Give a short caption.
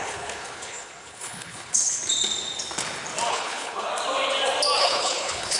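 Indoor futsal play: the ball being kicked and bouncing on the hard court, with several short high squeaks of shoes on the floor and players' shouts, all echoing in a large sports hall.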